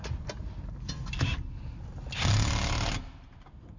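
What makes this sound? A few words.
impact wrench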